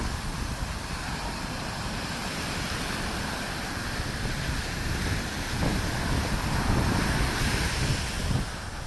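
Ocean surf washing onto a sand beach, with wind buffeting the microphone. The surf swells louder about five and a half seconds in and eases again near the end.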